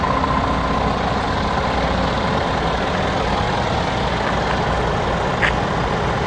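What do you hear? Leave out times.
Scania R410 tractor unit's 13-litre inline-six diesel idling steadily.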